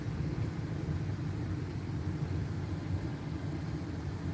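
Steady low rumble of a car's engine and tyres, heard from inside the cabin while it drives slowly in city traffic.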